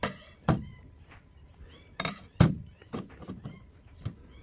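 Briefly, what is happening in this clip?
Hard objects being handled: scattered light clicks and clinks.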